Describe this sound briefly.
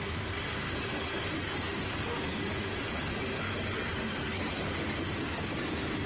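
Loaded coal hopper cars of a freight train rolling past, their wheels making a steady rumble on the rails.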